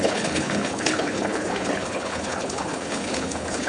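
Chicken and broth simmering in a frying pan on a gas burner: a steady bubbling with many small pops, and one short louder click just after the start.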